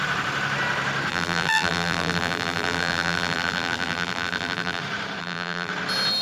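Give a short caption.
Truck diesel engine idling steadily.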